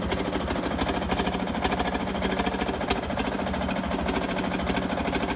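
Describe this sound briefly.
Field Marshall tractor's single-cylinder two-stroke diesel engine idling, a steady, rapid and even train of firing beats.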